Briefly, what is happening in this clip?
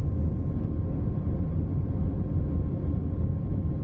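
Airbus A321 cabin noise in flight: a steady, loud drone of jet engines and airflow, with an even mid-pitched hum running through it.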